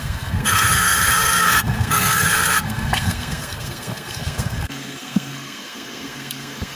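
Bench grinder running with a wire wheel, scrubbing rust off an adjustable wrench: two bursts of hissy scraping as the wrench is pressed to the wheel, the second shorter. About four seconds in it gives way to a quieter, low steady hum.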